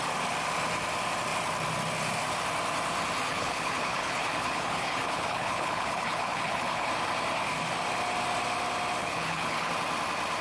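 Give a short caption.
John Deere 4020's six-cylinder diesel engine running steadily at idle.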